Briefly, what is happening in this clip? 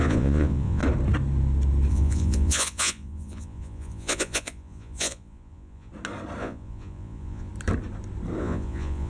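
Clear sticky tape being handled and pressed around the ends of two plastic toy trams: crinkling and scattered sharp clicks and taps of plastic and tape.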